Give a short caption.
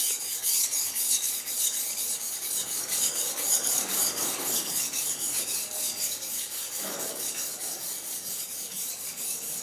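Small hand-held sharpening stone stroked rapidly back and forth along a katana's steel blade, stone scraping on steel in quick repeated strokes.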